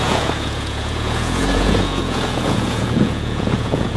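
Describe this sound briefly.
Land Rover Discovery Sport driving slowly over snow and rocks: the engine running with a low, steady hum, tyres crunching over the ground in scattered knocks, and wind on the microphone.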